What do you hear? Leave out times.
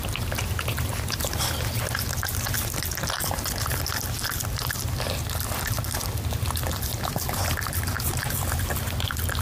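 Dachshund licking and nibbling a newborn puppy clean after birth: faint, irregular wet clicks and smacks of the dog's mouth and tongue, over a steady low hum.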